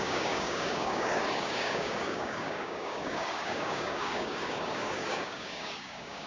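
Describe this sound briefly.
Handheld gas blowtorch burning with a steady hiss as its flame chars a bare wooden axe handle.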